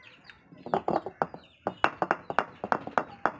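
Stone roller of an ammi knocking and rolling on the stone grinding slab as boiled raw bananas are crushed. It makes a rapid run of sharp taps, about three or four a second, starting about half a second in.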